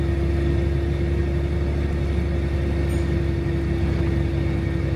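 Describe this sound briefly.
Volvo B7RLE single-deck bus under way, heard from inside the saloon: the diesel engine's steady rumble.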